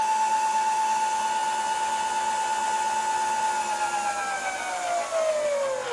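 Electric scooter's DC drive motor running at a steady speed with a high whine. About four seconds in, it winds down, its pitch falling steadily as it spins down.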